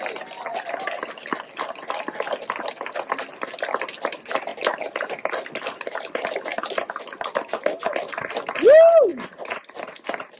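Audience applauding and cheering at the close of a speech: a dense patter of clapping with scattered voices. One loud whoop, rising and then falling in pitch, stands out near the end.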